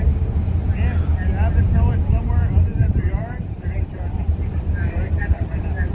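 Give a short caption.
Steady low rumble of idling emergency-vehicle engines at an accident scene, with people talking at a distance.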